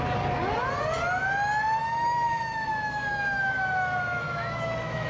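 Vintage fire engine's siren winding up over about two seconds, then slowly falling in pitch. A second siren tone comes in near the end.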